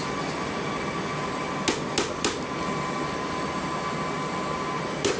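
Hand knocking on the aluminium casing of a Delphi drive-thru order display to jolt its failing LCD: three sharp knocks about one and a half seconds in and three more near the end. Underneath is the steady whir of the unit's cooling fans, whose worn bearings chatter.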